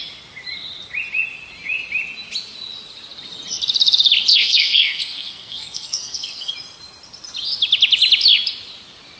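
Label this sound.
bird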